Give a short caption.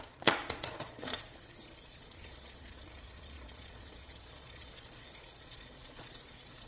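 Bicycle drivetrain being handled in a work stand: the chain running through the rear derailleur over its new ceramic-bearing jockey wheels, with scattered light mechanical clicks and rattles.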